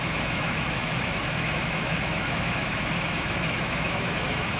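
Fire engine running steadily with its pump feeding charged hose lines, a constant mechanical drone over a hiss of noise.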